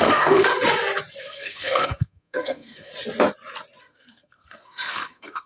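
Spatula stirring and scraping mutton pieces in a thick spice paste inside a metal pot, in irregular strokes with short pauses, as the meat is sautéed in the masala.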